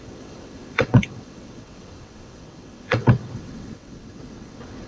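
Clicking on a computer: two quick double clicks about two seconds apart, with quiet room tone between.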